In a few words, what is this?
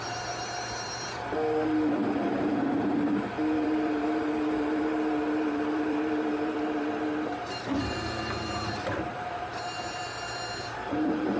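3D printer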